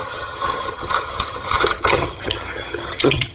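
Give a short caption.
Hand brace and auger bit boring through a wooden board, the bit's cutters crunching and tearing through the wood fibres as the brace is cranked.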